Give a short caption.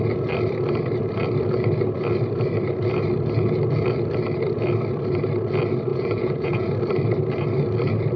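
Steady road and wind noise of a bicycle riding slowly on tarmac, picked up by a handlebar-mounted Garmin Virb action camera.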